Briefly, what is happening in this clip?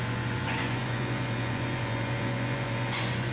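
Steady, loud machine hum with a strong low tone.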